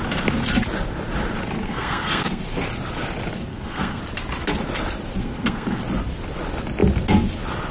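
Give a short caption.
Fingertips rubbing and picking over the thin aluminium fins of a motorcycle radiator core, clearing loose flakes from them: a faint scratchy rustle with a few sharp ticks.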